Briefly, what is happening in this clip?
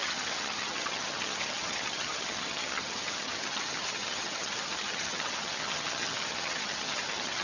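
Steady rain falling on hard surfaces, with many small drop ticks in an even hiss.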